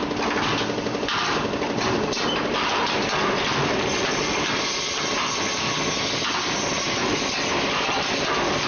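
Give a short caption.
Automatic thermocouple paper-tube assembling machine running: a steady hum under continuous rapid rattling and clacking from its chain conveyor and the paper tubes it carries.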